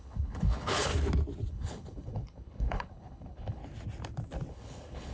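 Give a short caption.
Bookbinding handling sounds: irregular rubbing, brushing and scraping of paper, fabric and board against a table.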